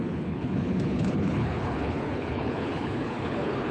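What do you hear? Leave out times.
Car wash tunnel dryer blowers, heard from inside the car: a loud, steady rush of air.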